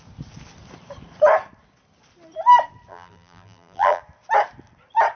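Airedale terrier barking at a snake: about five short single barks spaced over a few seconds, the second with a clearer, higher yelping tone.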